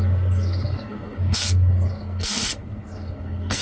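MIG welder arc crackling in three short bursts, each about a quarter second, as the hole burnt through the mower deck is filled with short pulses of weld. A steady low hum runs underneath.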